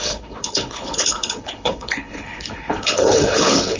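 Eating noodle soup: forks and spoons clicking and scraping against glass bowls, with wet slurping of chicken thukpa, loudest about three seconds in.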